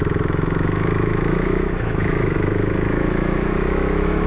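KTM Duke 390's single-cylinder engine running under way as the bike is ridden, the firing pulses steady, then the revs climbing gently through the second half.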